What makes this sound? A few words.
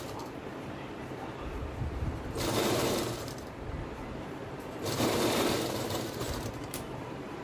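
sewing machine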